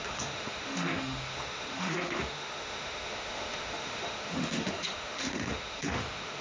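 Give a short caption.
A few sharp clicks and knocks as the suction-cup clamps of a Rubi Slim Cutter rail are locked onto a large porcelain tile and tools are handled on its surface, over a low hum that comes and goes.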